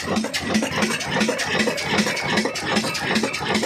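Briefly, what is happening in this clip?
Old Ruston horizontal diesel engine running steadily.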